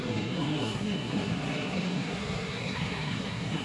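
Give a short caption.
Passenger lift car travelling in its shaft.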